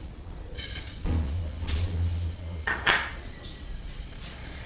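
Whole spices tipped from a glass bowl into a steel wok of hot oil: a few light clinks and taps of the bowl against the pan, about a second apart, with a faint rattle of the spices landing.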